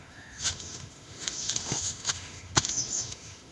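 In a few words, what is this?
rustling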